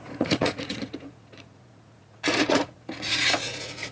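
Plastic housing halves of a Bosch 12 V cordless drill/driver being pried apart by hand. There are a few sharp clicks in the first second, a louder clatter about two and a half seconds in, then a scraping rub as the shell comes open.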